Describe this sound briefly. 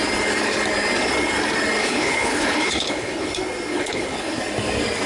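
Electric hand mixer with dough hooks running steadily through stiff, crumbly flour-cookie dough, its motor giving a held whine.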